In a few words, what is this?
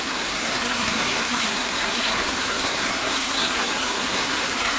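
stream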